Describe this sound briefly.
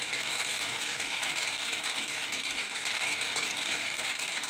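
Ridgid drain-cleaning machine's spiral steel cable spinning inside a pipe, with a dense, steady metallic rattle.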